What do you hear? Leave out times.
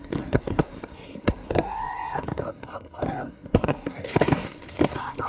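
Aerial fireworks going off in rapid, continuous succession: bangs, pops and crackling one after another.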